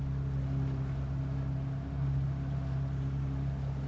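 Motor cabin cruiser's inboard engine running at steady cruising speed, a low even hum, with the rush of water along the hull.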